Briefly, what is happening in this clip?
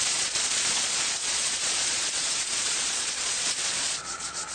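Electric angle grinder with an abrasive disc grinding down a wooden hatchet handle, a loud steady grinding rasp.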